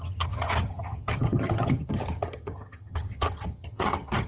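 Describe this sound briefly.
Small plastic Lego pieces clicking and clattering in a clear plastic tub as a hand rummages through them and the tub is moved.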